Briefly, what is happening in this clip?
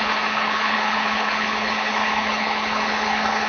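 Electric heat gun blowing steadily: a constant rush of air over a steady low motor hum.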